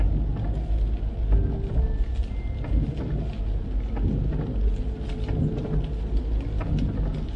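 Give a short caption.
Inside a car driving on a wet road: a steady low rumble of tyres and road noise, with rain on the windshield.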